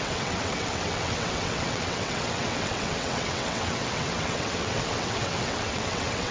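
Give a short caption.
Shallow stream flowing over rocks and stones: a steady, even rush of water.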